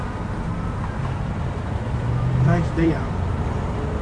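Steady low rumble of road traffic, with a brief voice sound about three quarters of the way in.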